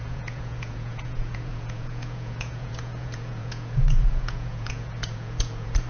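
Steady hum of an electric fan with a quick, even series of small clicks, about three a second, that grow louder near the end. There is one louder low thump about three and a half seconds in.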